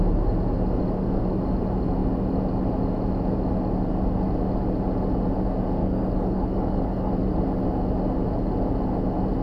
Sound effects > Objects / House appliances
portable AC unit contact mic
I recording of the portable ac in my house using a Metal Marshmallow Pro
ac, appliance, contact, industrial